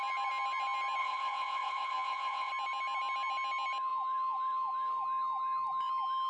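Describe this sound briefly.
Midland NOAA weather radio sounding its alert siren for a tornado warning, a fast repeating warble.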